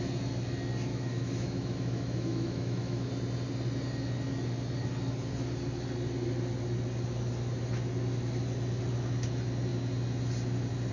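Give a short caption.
Steady low mechanical hum of a store's cooling and air-handling equipment.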